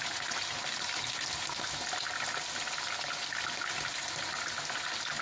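Meatballs frying in hot olive oil in a frying pan: a steady sizzle full of small crackling pops.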